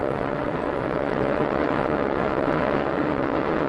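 Steady rushing hiss from a Falcon Heavy on the launch pad venting liquid-oxygen boil-off during the final countdown.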